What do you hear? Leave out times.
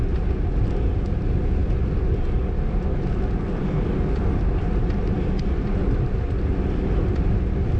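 Steady rumble of a moving vehicle.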